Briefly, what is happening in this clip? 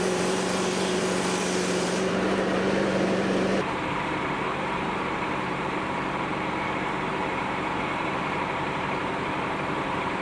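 Small gas lawnmower engine running steadily as a homemade mulcher, its blades chopping dried catnip stalks being fed down the chute.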